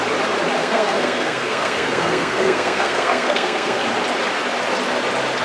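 Steady rush of running water in a trout-fry rearing tank.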